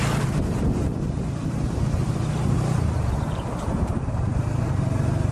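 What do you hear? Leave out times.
A vehicle's engine running steadily as it travels, with wind noise on the microphone.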